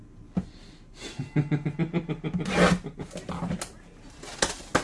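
A low, wordless voice humming for about two seconds, with a breathy sound near its end, and several sharp clicks and snaps of trading cards and packs being handled.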